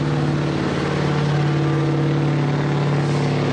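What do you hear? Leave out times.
Scania truck's diesel engine running flat out under heavy load while pulling a weight-transfer sled, at a steady pitch.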